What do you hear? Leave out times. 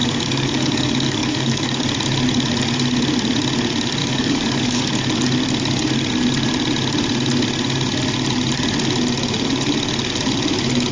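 Small model Stirling engine with glass cylinders running steadily, its pistons and flywheel linkage making a light, even mechanical clatter.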